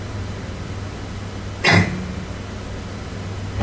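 A single sharp snap about two seconds in, with a short decay: a light 16-pound barebow recurve being shot, the string released and the arrow leaving. A faint low hum runs underneath.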